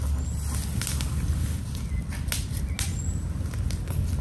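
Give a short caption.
Irregular sharp crackles and clicks for most of the stretch. After a brief dip, a steady low hum sets in.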